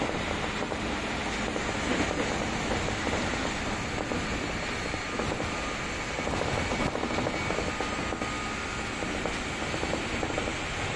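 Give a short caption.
Running noise inside a JR 203 series electric multiple unit motor car travelling at speed: a steady rumble of wheels on rail and traction motors.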